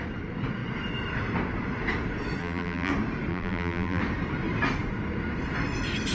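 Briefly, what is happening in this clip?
Diesel-electric locomotives G521 and VL356 passing with a deep engine rumble.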